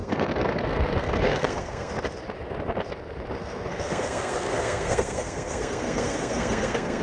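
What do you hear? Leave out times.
Strong dust-storm wind buffeting the microphone.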